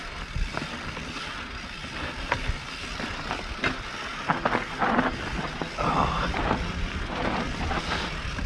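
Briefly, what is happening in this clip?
Mountain bike riding down a rough dirt singletrack: tyres rolling over dirt and roots and the bike rattling, with irregular knocks and clatters over bumps.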